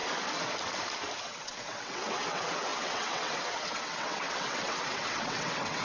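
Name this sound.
sea waves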